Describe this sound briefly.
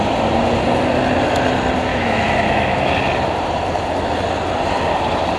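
Steady rumble of city traffic, cars driving through the intersection.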